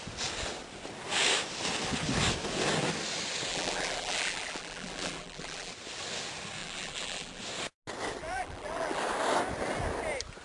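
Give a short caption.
Wind rushing over the microphone and the hiss and scrape of sliding over packed snow while riding down a ski slope.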